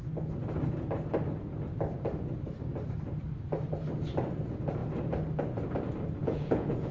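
Marker writing on a whiteboard: an irregular run of short taps and squeaks as letters are stroked out, over a steady low hum.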